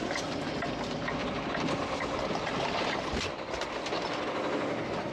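Peterbilt semi truck heard from inside the cab, pulling away slowly in a low gear, with a rhythmic knocking about three times a second and one heavier thump about halfway through. The driver cannot place this knocking, which he hears in the lower gears.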